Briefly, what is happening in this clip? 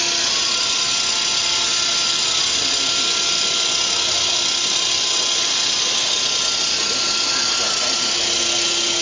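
Steady running noise of corrugated-board factory machinery.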